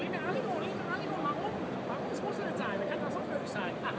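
A man talking over the chatter of a crowd of people in a busy hall.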